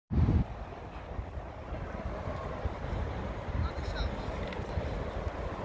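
Outdoor street ambience: a steady hum of road traffic with low rumble of wind buffeting the microphone, and a heavy low thump just after the sound begins.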